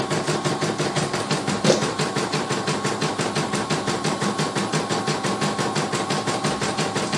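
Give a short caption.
CNY E900 computerized embroidery machine stitching out a design: the needle runs in a fast, even rhythm over a steady motor hum. A few louder clicks break in along the way.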